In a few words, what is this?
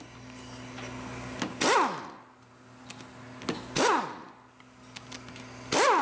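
cordless drill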